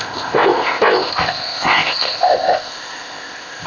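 Dogs barking and yapping in a territorial face-off between an adult dog and a snarling puppy: a run of short barks over about two seconds, then one more near the end.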